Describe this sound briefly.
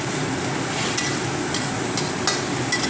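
Green bell pepper stir-frying in a stainless steel wok: oil sizzling steadily while a spatula stirs and scrapes the vegetables, with frequent light clicks and taps of the spatula against the pan.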